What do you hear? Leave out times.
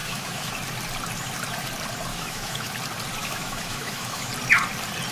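Steady trickling and sloshing of shallow muddy water around bare legs wading and groping in a mud pool.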